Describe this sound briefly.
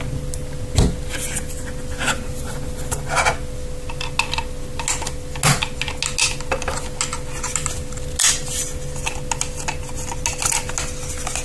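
Handling noise of a GoPro Hero10 being mounted on a GoPro Shorty extension pole: small plastic clicks and scrapes from the mounting fingers and thumbscrew, scattered through.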